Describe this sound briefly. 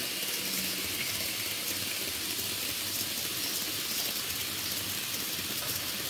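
N-gauge model freight trains running on the layout, giving a steady, even hiss of small wheels on track.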